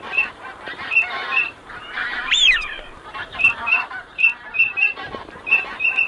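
A flock of wild geese honking: many short calls in quick succession, with one louder rising-and-falling call about two and a half seconds in.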